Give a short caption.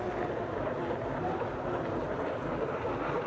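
Several racing jet skis running at speed, their engines heard from the shore as a steady mixed drone.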